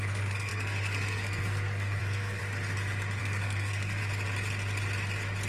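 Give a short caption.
Bench drill press motor running with a steady low hum, its small bit spotting hole marks through a paper template on a polished metal plate.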